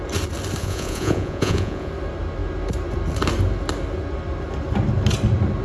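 Stick welding arc crackling in short, irregular bursts as the electrode is struck on a steel beam and goes out again, an arc that won't hold steady.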